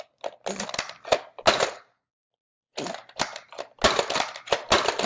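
Nerf Strongarm blaster's plastic mechanism being worked by hand: irregular hard plastic clicks and clacks in short bursts, a pause, then a quick run of clicks near the end.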